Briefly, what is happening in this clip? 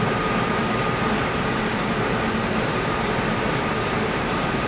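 Electric locomotive standing at the platform with its machinery running: a steady hum of cooling fans with a steady high whine over it. Before that, a freight train's wagons roll past with a steady rumble and hiss.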